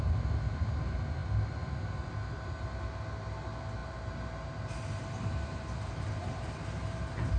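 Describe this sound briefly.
Mercedes-Benz Citaro C2 G articulated bus under way, heard from inside: a steady low rumble of engine and road noise.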